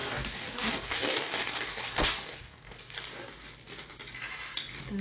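Styrofoam takeout clamshell being handled and opened: rubbing and creaking of the foam, with one sharp snap about two seconds in as the lid comes open, then quieter handling.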